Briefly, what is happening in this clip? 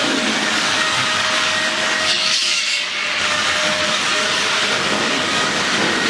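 Abrasive sanding of filler on a motor yacht's hull: a steady, loud rasping and rubbing, with a faint steady hum throughout.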